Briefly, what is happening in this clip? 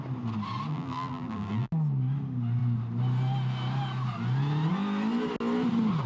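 Renault Clio rally car's engine revving hard and dropping back again and again as it is driven flat out through tight turns and gear changes, with tyre noise on the loose gravel surface.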